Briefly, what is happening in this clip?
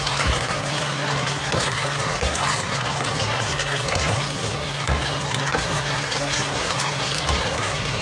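Sauce simmering and bubbling around fish fillets in a nonstick frying pan, with a plastic spatula now and then clicking and scraping against the pan as the pieces are turned.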